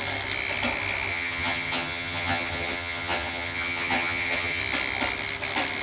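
Electric tattoo machine running steadily while its needle lines a tattoo into the skin of an arm, with faint ticks throughout.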